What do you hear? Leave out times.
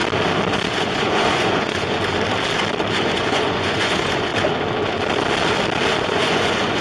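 Heavy wind-driven rain pelting a car, heard from inside, with a dense rattle of sharp impacts on the body and glass, in a tornado's rain-wrapped winds.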